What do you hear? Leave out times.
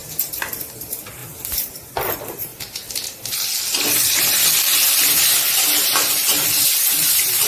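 Vegetables frying in hot oil in a kadai, stirred with a metal spatula.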